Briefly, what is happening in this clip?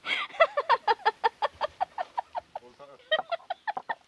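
A woman laughing in quick, evenly repeated short bursts.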